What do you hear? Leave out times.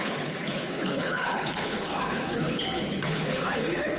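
Busy badminton hall: indistinct voices of many players talking and calling across the courts, with frequent sharp racket hits on shuttlecocks scattered throughout, echoing in the large gym.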